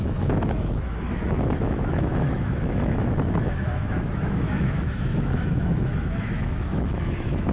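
Wind buffeting the microphone: a loud, steady low rumble with street noise beneath it.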